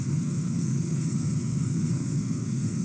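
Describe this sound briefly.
A steady, unchanging low rumble with a faint high hiss above it.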